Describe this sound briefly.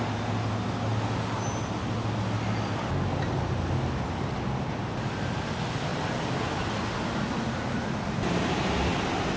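City street traffic.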